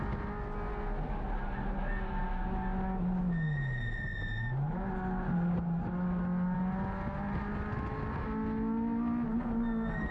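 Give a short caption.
K24-swapped Honda Civic's 2.4-litre inline-four heard from inside the stripped race car under hard track driving.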